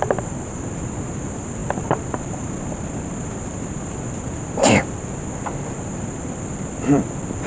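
Steady high-pitched insect chorus, with a few faint clicks near the start and again about two seconds in, one short sharp burst of noise about five seconds in, and a brief rustle near the end.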